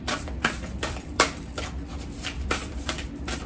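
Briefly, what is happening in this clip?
A deck of oracle cards being hand-shuffled overhand.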